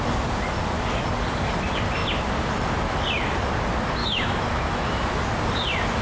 Jinning Township, Kinmen County - Wind and the woods
Birds singing, Wind, In the woods
Zoom H2n MS+XY